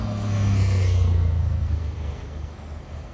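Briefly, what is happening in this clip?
Road traffic: cars driving past close by, their engine and tyre noise rising and fading.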